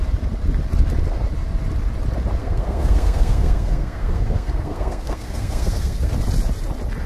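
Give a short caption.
Steady wind buffeting the microphone of a camera on a fast-moving e-mountain bike, over the rumble of its tyres rolling on a dirt and gravel trail.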